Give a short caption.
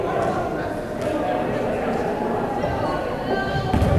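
Indoor volleyball match: sharp slaps of the ball being hit and landing on the hardwood floor, mixed with players shouting and calling out, all echoing in a large gym.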